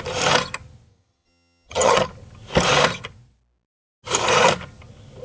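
Close-miked rotary dial of a Bell desk telephone, turned and released several times: each stroke is a short mechanical whirr that starts and stops with a click, with brief silences between strokes.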